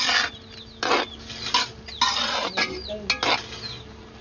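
Metal spatula scraping against a metal wok, stir-frying squid strips in oyster sauce, with a sizzle under it. There are about six separate scrapes, the first the loudest.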